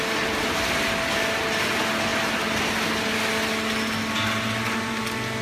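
Fully automatic horizontal hydraulic waste-paper baling press running: a steady mechanical din with several steady hums over it, and a deeper hum joining about four and a half seconds in.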